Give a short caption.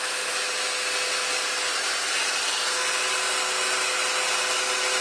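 High-speed rotary cutter motor on an ornamental lathe running at a steady high whine with hiss, its bit cutting into a wood blank turning slowly in the chuck.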